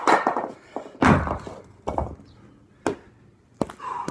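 Two 28 kg kettlebells set down on a tiled floor: a heavy thunk about a second in and a smaller thud about a second later. Hard breathing and a few sharp clicks are heard around them.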